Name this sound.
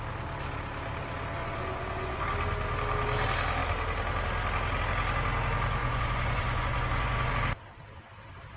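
tractor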